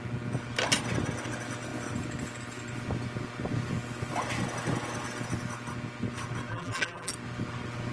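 Steady hum of workshop machinery, with a few sharp metallic clicks and taps about a second in and twice near the seven-second mark, the sounds of handling a lathe's chuck and tool post.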